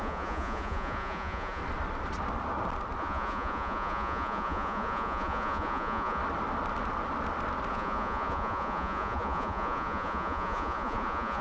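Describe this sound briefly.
Car travelling at highway speed: a steady rumble of tyres on the road surface and the engine, unbroken throughout.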